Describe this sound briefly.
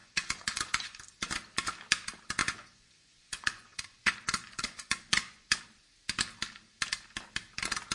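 Corn cobs roasting over glowing charcoal, with rapid, irregular crackling and clicking from the embers and the popping kernels.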